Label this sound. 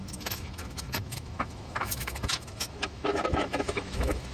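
hammer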